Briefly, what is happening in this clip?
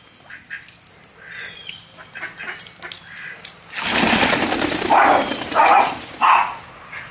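Ducks quacking.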